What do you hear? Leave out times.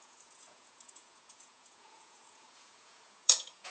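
Hands handling PVC pipe fittings and a union coupling nut, making light plastic clicks and knocks.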